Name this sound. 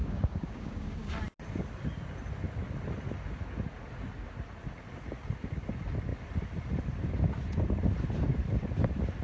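vehicle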